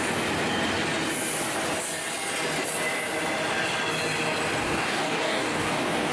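Double-stack container well cars of a freight train rolling past slowly: a steady, continuous rumble and rattle of steel wheels on the rails.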